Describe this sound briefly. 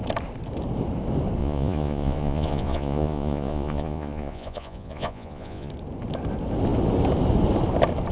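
Downhill mountain bike running fast over dirt and loose gravel: wind buffeting the helmet-camera microphone, with tyre rumble and scattered sharp clicks and rattles.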